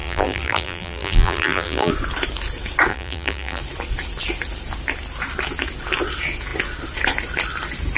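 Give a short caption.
Egg bajjis deep-frying in hot oil in a steel kadai: scattered crackles and pops of the oil.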